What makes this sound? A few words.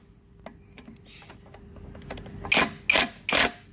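power drill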